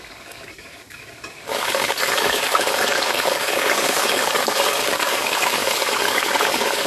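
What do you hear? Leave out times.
Water running steadily with a few knocks and clicks.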